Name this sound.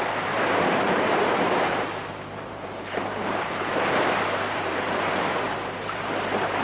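ocean waves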